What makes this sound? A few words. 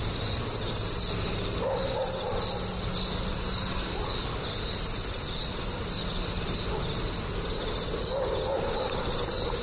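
insects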